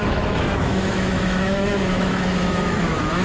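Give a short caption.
Racing kart engine running hard at high revs, its pitch held fairly steady along the straight.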